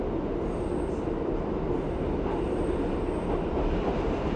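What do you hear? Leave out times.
R62A subway car running on the tracks, heard from inside the car.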